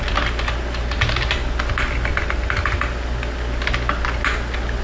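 Typing on a computer keyboard: irregular keystrokes in short runs, with a few sharper, louder key presses.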